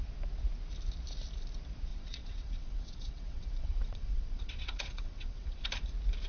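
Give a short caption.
Irregular clicks, rattles and crinkles of packaged snacks being handled and stocked into a snack vending machine, over a low steady hum.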